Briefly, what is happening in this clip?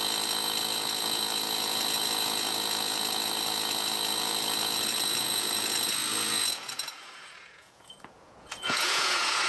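Corded rotary hammer with a core bit boring into a brick wall, running steadily under load.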